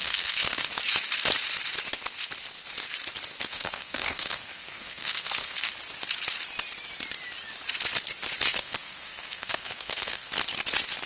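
Plastic spreader scraping Bondo body filler over a rusted car roof panel: irregular scratchy strokes and clicks, with a short lull about eight and a half seconds in.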